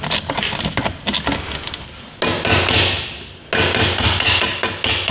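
Metal hand tools clicking and knocking on the bolts of the electric starter on a Peugeot Speedfight 2 scooter engine as the starter is unbolted. Scattered sharp clicks give way to a quick run of clicks in the second half.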